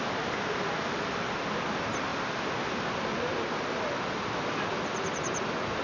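Steady rushing outdoor noise at an even level, with a quick run of five faint high chirps about four and a half seconds in.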